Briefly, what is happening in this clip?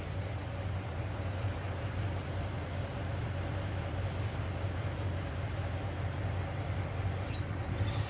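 Diesel engine of a semi tractor idling steadily.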